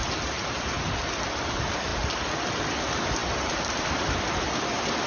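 Steady rain falling, a fairly even hiss of pattering drops.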